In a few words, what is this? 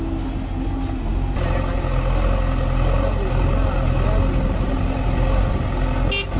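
backhoe engine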